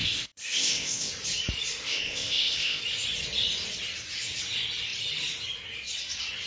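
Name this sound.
budgerigar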